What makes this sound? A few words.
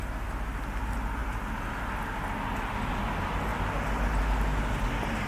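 footsteps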